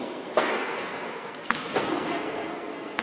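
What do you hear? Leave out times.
Basketballs bouncing and thudding on a hardwood gym floor, a handful of sharp hits echoing through a large hall.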